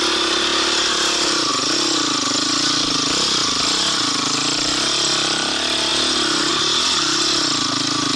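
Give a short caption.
2007 Honda CRF450R's single-cylinder four-stroke engine being ridden hard on a dirt trail, its pitch rising and falling with the throttle, with wind rush over the helmet camera.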